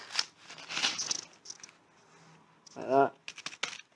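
Velcro straps of a walking boot being pulled through and pressed down to fasten, giving crackly rustling in the first second and a half.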